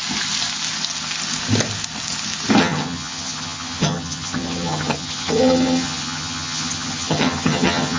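Diced carrots and onions with tomato paste sizzling steadily in a stone-coated non-stick frying pan, stirred with a wooden spatula that scrapes and knocks against the pan several times.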